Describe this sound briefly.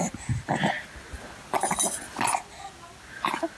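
A young infant babbling and cooing in short, irregular bursts, mixed with sharp kissing smacks and breathy sounds as an adult kisses her hands and face.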